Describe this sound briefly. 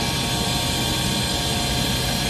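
Industrial machinery running with a steady hum.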